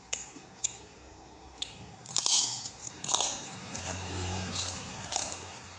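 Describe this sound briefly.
A person chewing and biting mouthfuls of spicy instant noodle soup close to the microphone, with many short wet smacks and clicks.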